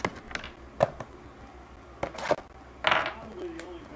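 Shrink-wrapped trading-card boxes being handled: a run of sharp clicks and taps, the loudest about a second in, then a short crinkly rustle of plastic and cardboard about three seconds in.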